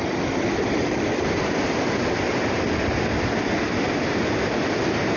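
Steady rush of a fast-flowing river in flood, its water churning over rocks in rapids, with wind on the microphone.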